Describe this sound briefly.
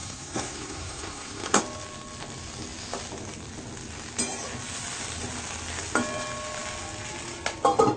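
Potatoes and drumsticks frying in oil in a kadai.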